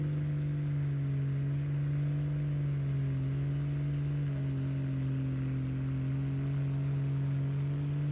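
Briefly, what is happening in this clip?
Diesel engine of a White pulling tractor running loud and flat out under load as it drags the pulling sled, one steady hard note held for most of the pull.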